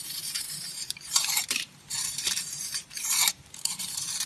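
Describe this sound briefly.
Utility knife blade scraping and carving a dry, crumbly bar of soap: many crisp, irregular scraping strokes as flakes and crumbs come away.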